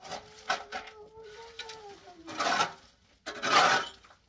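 Rough scraping or rubbing strokes: two short ones in the first second, then two longer ones in the second half.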